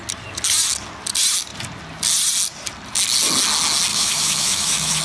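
Fly reel's click-and-pawl ratchet buzzing in short bursts, then continuously from about three seconds in, as line moves on the reel while a hooked brown trout is played.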